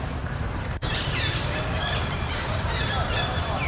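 Short, high chirping calls, several sweeping downward, over a steady low rumble of background noise, with a brief dropout in the sound about a second in.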